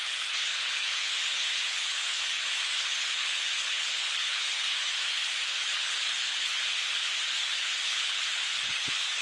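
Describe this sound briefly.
A massive flock of common grackles calling all at once, thousands of overlapping chattering calls that merge into a dense, steady, hiss-like din.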